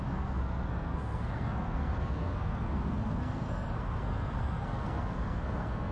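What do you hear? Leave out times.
Steady road traffic: cars and other vehicles running on a busy multi-lane road.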